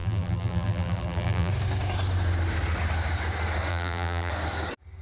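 Amtrak passenger train passing close by at speed: a deep rumble with the rushing, rattling noise of the coaches on the rails, growing louder and then holding. It cuts off suddenly about five seconds in, and a quieter train sound follows.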